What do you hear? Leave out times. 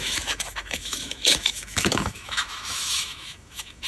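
Paper ephemera and sticker sheets being handled.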